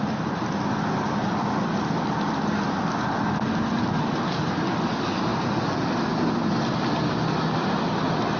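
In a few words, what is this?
background noise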